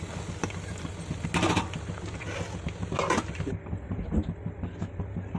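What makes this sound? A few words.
deep frying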